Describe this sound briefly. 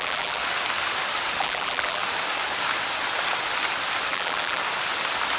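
Light rain falling on a Monstera deliciosa leaf.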